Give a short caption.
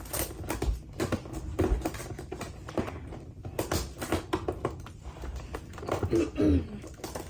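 Packaging of a boxed collectible doll being handled and unpacked.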